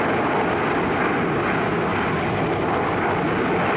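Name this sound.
jet engine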